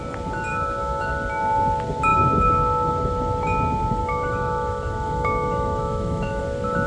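Wind chimes stirred by the wind, many tones struck one after another at uneven moments and ringing on, overlapping, over a low steady noise of the storm.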